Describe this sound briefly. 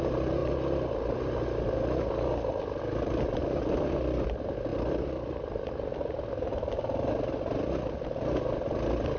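ATV engine running while riding along a bumpy dirt trail.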